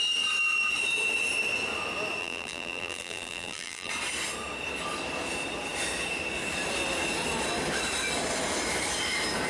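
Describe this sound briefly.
Freight train of autorack cars rolling past on a curve.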